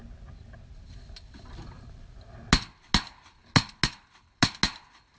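A volley of shotgun fire from three hunters: six sharp blasts in about two seconds, in three quick pairs, starting a little under three seconds in.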